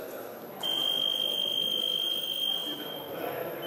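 Electric fencing scoring machine sounding one steady high-pitched tone for about two seconds, the signal that a touch has registered, with a brief beep of the same tone near the end.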